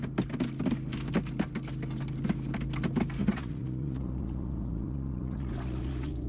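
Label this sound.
cooler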